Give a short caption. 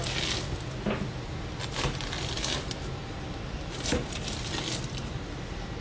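Pizza-kitchen work over a steady low hum: scattered knocks and clatter of metal tools.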